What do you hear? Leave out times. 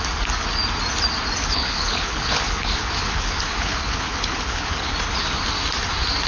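Steady road noise from a moving car: tyre hiss with a low rumble underneath, and faint high chirps now and then.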